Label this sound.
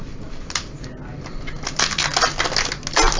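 card pack wrapper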